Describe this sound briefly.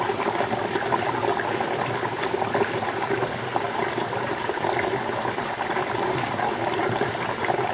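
Shallow rocky stream trickling and gurgling over stones in a steady, unbroken babble.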